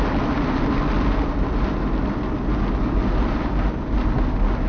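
Car driving on a rain-soaked road, heard from inside the cabin: a steady low rumble of engine and tyres with the hiss of wet road spray.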